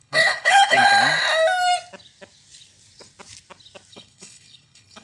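A fighting rooster crows once, loudly, for about a second and a half just after the start. A run of short, quieter clucks follows, about three or four a second.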